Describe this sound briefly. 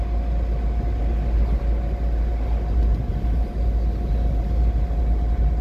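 Alfa Romeo 75 driving, heard from inside the cabin: a steady engine and road rumble.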